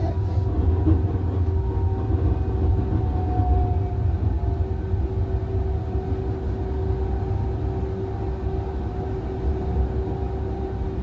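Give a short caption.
Tram running along its rails, heard from inside the car: a steady low rumble under a constant hum, with a fainter whine that slowly rises and falls.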